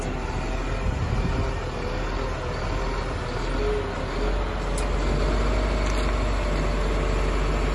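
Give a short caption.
2009 Cat 140M motor grader's diesel engine running.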